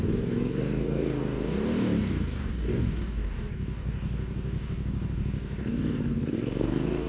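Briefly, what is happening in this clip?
Off-road motorcycle engine running close by and revved up and down repeatedly in first gear, the pitch swelling and dropping several times, as a bike stuck on a steep loose climb is powered and worked free.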